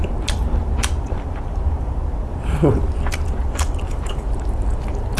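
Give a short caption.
Close-up chewing and lip-smacking of creamy spaghetti.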